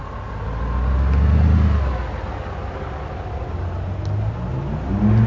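Straight-piped V8 of a Mercedes-Benz G500 4x4² under throttle off-road. The deep exhaust note swells about a second in and eases off, then a short rev rises and falls near the end.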